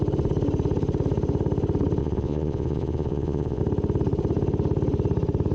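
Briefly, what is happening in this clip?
Minibike engine running at a steady speed under load while riding, with little change in pitch.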